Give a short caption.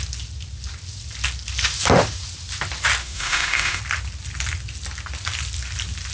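Plastic bubble wrap crinkling and rustling as people wrapped in it step slowly across a bubble-wrap sheet, with scattered sharp pops of bursting bubbles.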